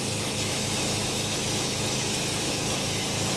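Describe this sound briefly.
Small DuroMax gasoline engine running steadily, driving the spinning cutter head of a homemade log planer as it cuts a notch along a log.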